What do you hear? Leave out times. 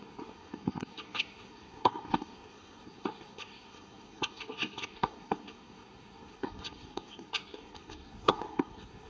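Tennis balls being hit with rackets and bouncing on a hard court.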